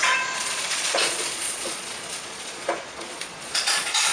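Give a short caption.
A plastic spatula scraping and cutting through an egg fry in a non-stick frying pan, in several short strokes.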